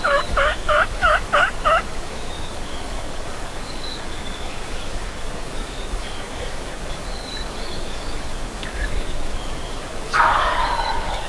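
Eastern wild turkey gobbler gobbling: a fast rolling gobble of about eight notes lasting about two seconds at the start. A shorter, harsher burst of sound follows about ten seconds later, and faint high bird chirps sound throughout.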